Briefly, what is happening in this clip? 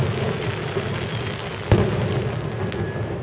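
Aerial firework shells bursting.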